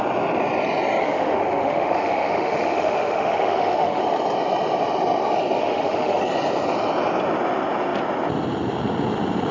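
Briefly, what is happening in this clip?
Portable gas stove burner under a Bemco Backpacker Oven, burning at full flame with a steady, loud hiss while the oven heats up to baking temperature. The sound's character shifts slightly a few times.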